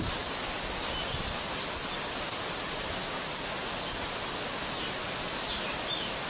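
Steady outdoor background hiss with a light rustle, and a few faint, short, high chirps of distant birds scattered through it.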